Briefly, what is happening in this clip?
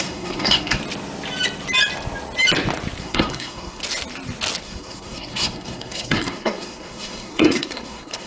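A basketball being dribbled and bouncing on a concrete driveway: sharp slaps in irregular runs.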